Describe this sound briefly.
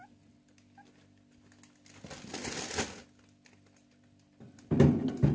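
Guinea pigs shuffling about on hay in a wire cage, with intermittent rustling and pattering.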